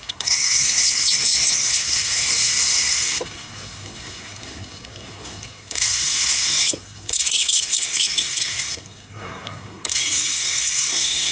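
Ultrasonic dental scaler working over a dog's teeth: four bursts of high hiss with sharp crackling, stopping briefly in between as the tip is lifted and repositioned.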